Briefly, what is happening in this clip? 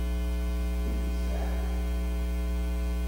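Loud steady electrical mains hum with a ladder of overtones.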